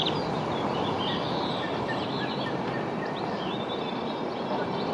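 Open-air ambience: a steady hiss of background noise with small birds calling faintly here and there.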